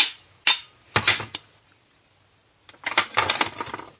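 A few sharp metallic clicks and taps, then about three seconds in roughly a second of rapid clattering, as a dirt bike's aluminium carburetor is handled and its float bowl is worked loose.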